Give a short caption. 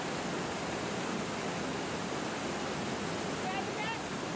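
A creek waterfall cascading over granite ledges and boulders: a loud, steady rush of falling water.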